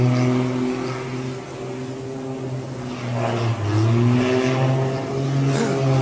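Small propeller plane's piston engine running loudly at a steady pitch, which dips and swells back up about three and a half seconds in.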